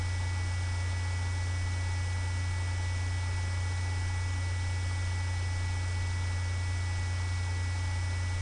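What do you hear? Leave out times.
Steady low electrical hum with a thin high whine and an even hiss, unchanging throughout; no other sound.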